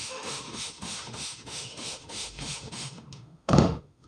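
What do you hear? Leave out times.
A barber's hands patting and rubbing a man's face in a massage.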